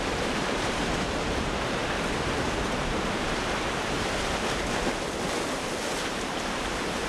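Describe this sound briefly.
Steady rush of breaking surf and wind.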